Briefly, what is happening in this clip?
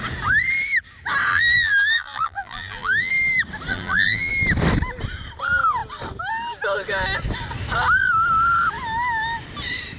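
Two riders screaming and laughing on a SlingShot reverse-bungee ride as they are flung skyward and bounce, in short rising-and-falling shrieks.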